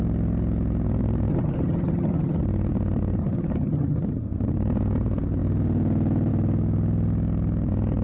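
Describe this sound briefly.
Triumph Scrambler 1200 XC's parallel-twin engine and exhaust, heard from the rider's seat while riding in traffic.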